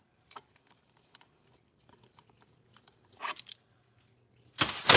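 A pump puller being handled on the front pump of a 4R70W automatic transmission: faint scattered metal clicks and a short scrape, then a louder harsh clatter near the end as the puller comes off.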